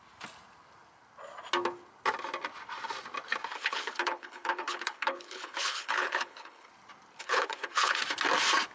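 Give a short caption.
Tableware and cooking utensils clinking, tapping and scraping in irregular bursts, the handling noises of preparing or eating a meal.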